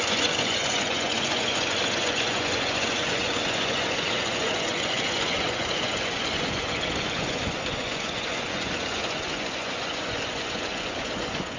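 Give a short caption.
Tucker Sno-Cat tracked snow vehicle driving on a gravel road, its engine running steadily while its steel tracks clatter over the ground.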